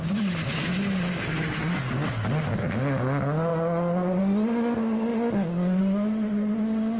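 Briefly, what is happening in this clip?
Rally car's engine working hard on a gravel stage: the revs rise and fall through a corner.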